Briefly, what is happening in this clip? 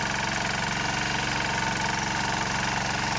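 Yağmur YET-510 walk-behind rotary tiller running steadily under load as its tines dig through garden soil.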